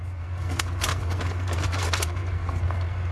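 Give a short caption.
A steady low mechanical drone, engine-like.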